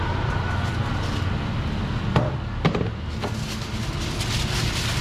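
Steady low rumble of background noise, with two sharp knocks a little before halfway and a lighter one soon after, as a serving spoon is tapped against a plate while pulao rice is heaped onto foil.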